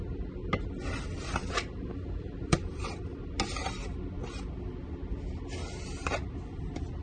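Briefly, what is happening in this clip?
Metal putty knife scraping and smoothing white wall filler along wooden trim in repeated short strokes, with a couple of sharp taps of the blade.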